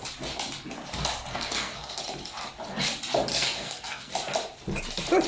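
Excited dog jumping up to greet a man, its claws clattering and scrabbling on a wooden floor, with short whines about three and five seconds in.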